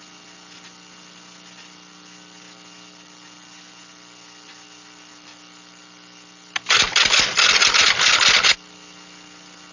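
A faint steady electrical hum. About six and a half seconds in, a single click is followed by a loud, rapid run of clicks, roughly eight a second, that lasts about two seconds and stops abruptly.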